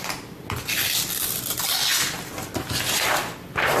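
Sheet of paper being torn along the edge of a plastic tear-guide ruler, in a series of short rips, slowly enough for the paper to take the guide's pattern.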